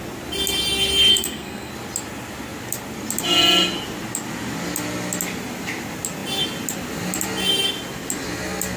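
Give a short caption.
Scattered sharp computer clicks from a pointer being used to select and drag text boxes.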